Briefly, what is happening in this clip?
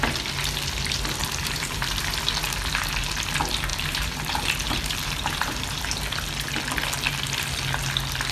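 Mutton chops deep-frying in hot oil: a steady, dense crackling sizzle with scattered sharp pops as a slotted steel spoon stirs the pieces. The chops are fully fried and ready to lift out.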